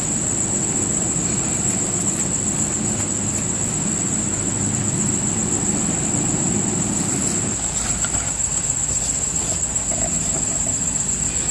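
A steady high-pitched trill runs throughout over a low rumble; the rumble drops away about eight seconds in.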